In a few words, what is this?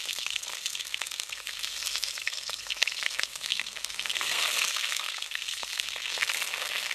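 frying food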